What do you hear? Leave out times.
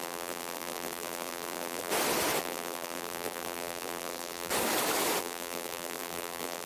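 Mountain river rushing steadily over boulders and through shallow rapids.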